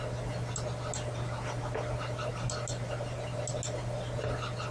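Computer mouse clicks, mostly in quick press-and-release pairs: three pairs and a single click near the end, over a faint steady hum.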